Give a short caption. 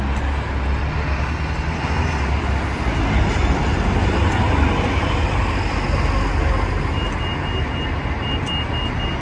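Steady outdoor rumble of wind buffeting the phone's microphone, with road traffic in the background.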